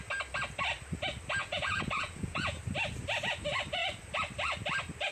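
An animal calling: a rapid run of short chirping notes, each rising and falling in pitch, several a second, over low rustling.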